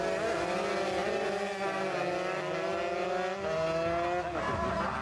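Several two-stroke underbone racing motorcycles revving hard through a corner, several engine notes at once, each rising and falling in pitch.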